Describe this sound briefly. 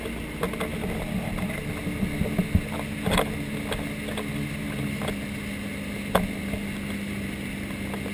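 A 2012 RZ2 wake boat's inboard engine running at a steady cruising pace, a constant drone under the rush of the churning wake and wind.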